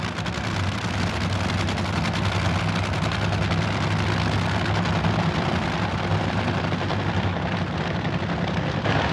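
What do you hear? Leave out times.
Nitromethane-burning Funny Car engines (supercharged V8s) run with a low, uneven rumble and grow steadily louder as the cars back up and stage.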